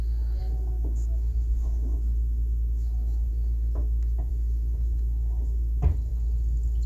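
Steady low background hum with a few faint taps, and one louder soft thump about six seconds in.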